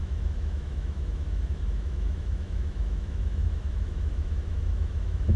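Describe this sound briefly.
Steady low rumble of a vehicle on the move.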